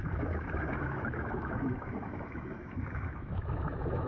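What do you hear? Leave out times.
Muffled underwater noise of a scuba dive: water churning against the camera and the gurgle of divers' exhaled regulator bubbles.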